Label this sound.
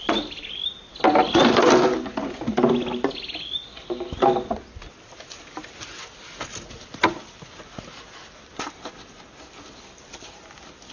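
bamboo poles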